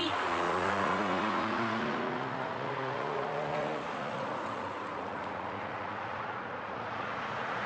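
Road traffic: a car's engine rising steadily in pitch as it accelerates for a few seconds, then the hum of tyres on the road, swelling near the end as another vehicle approaches.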